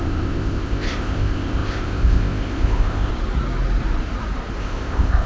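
Busy city street ambience: steady traffic rumble.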